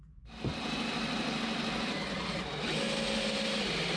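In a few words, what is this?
power drill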